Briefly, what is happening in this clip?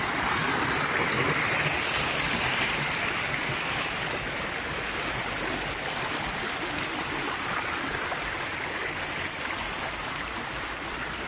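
Shallow mountain brook, the Șipoaia, rushing and splashing over stones in a steady flow that eases a little as the camera moves along the bank.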